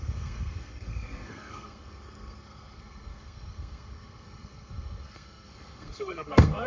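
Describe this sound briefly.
Ford F-150 pickup crawling slowly over rocks: low engine and tyre rumble that swells and fades.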